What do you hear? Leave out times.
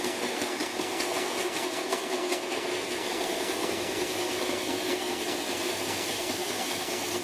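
Cordless drill driving a 4.5-inch hole saw through a sheet-metal fender, cutting steadily.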